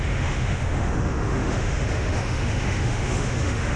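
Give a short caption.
Loud, steady wind rush buffeting a GoPro's microphone at speed, over the scraping hiss of a snowboard riding on hard snow.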